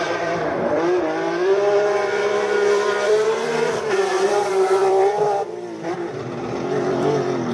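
BMW M3 engine under hard acceleration. The revs climb over about two seconds and hold high, then fall away about five and a half seconds in as the throttle comes off, and pick up again at the very end.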